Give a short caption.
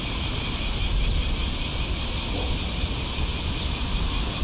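Steady outdoor background hiss.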